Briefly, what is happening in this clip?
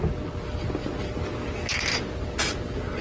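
Spray paint hissing from a handheld spray nozzle in many short spurts.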